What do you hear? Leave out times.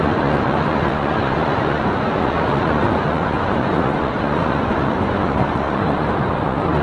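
Small motorcycle being ridden at a steady pace: the engine running under a constant rush of wind and road noise.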